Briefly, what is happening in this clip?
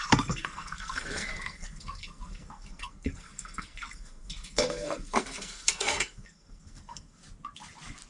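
Water splashing and trickling.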